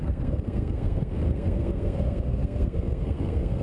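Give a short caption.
Wind buffeting a camera mounted outside the door of an '04 Infiniti G35 coupe at track speed.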